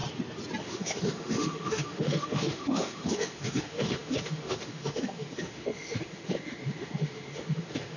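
Blue passenger coaches of an Indian Railways train rolling past close by, their wheels clattering over the rail joints with a rapid, irregular run of knocks and rattles. The clatter is densest in the first half and thins out after about five seconds.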